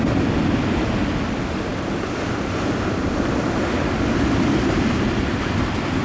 南田村, Daren Township - sound of the waves
In the circular stone shore, The weather is very hot
Zoom H2n MS +XY